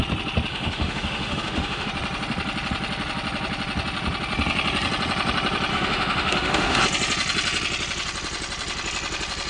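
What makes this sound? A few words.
boat engine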